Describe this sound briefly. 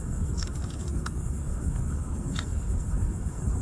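Wind rumbling on the microphone over a steady high-pitched insect drone, with a few faint clicks scattered through.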